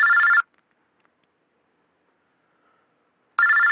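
A telephone ringing: two short warbling rings about three and a half seconds apart.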